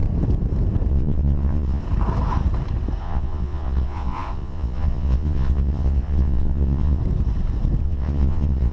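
Wind rushing over the camera microphone, with the rumble and rattle of a downhill mountain bike running fast over a dry dirt trail.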